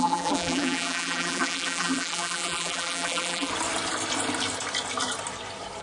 Toilets flush
flush, toilet, restroom, water